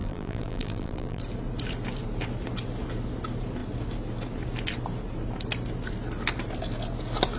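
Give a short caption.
Eating rice and mutton curry by hand: wet chewing and biting with scattered crisp crunches, and the squish of fingers mixing rice into curry, over a steady low hum.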